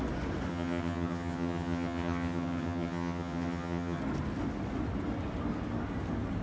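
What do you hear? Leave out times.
Model freight train rolling past on the track, a steady rumble and rattle of wheels on rails.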